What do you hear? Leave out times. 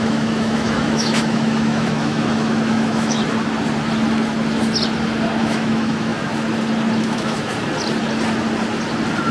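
Outdoor ambience: a steady low hum under a wash of background noise, with a handful of short high chirps scattered through it.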